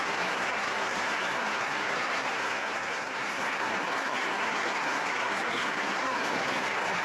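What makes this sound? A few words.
applause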